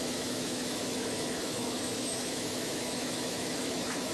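Steady rush and whine of a turbine engine running, unchanging in level, with a constant low hum under it.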